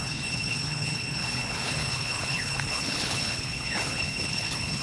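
Outdoor ambience: a continuous high-pitched steady drone over a low steady hum, with a few faint short chirps.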